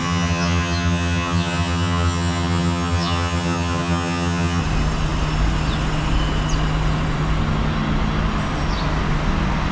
Soundscapes > Urban
Park outside with a train nearing the station
The general ambiance of the park right outside my house as a train is arriving at the nearby station. Recorded with the integrated microphones on a Zoom H5, stereo settings.
ambiance, city, field-recording, h5, park